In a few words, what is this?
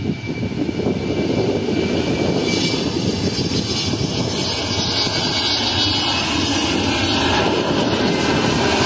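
airplane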